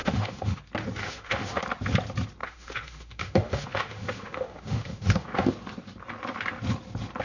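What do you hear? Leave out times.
Wet squelching and sloshing as soaked black-eyed beans are squeezed and rubbed by hand in a bowl of water, a stage in loosening their skins.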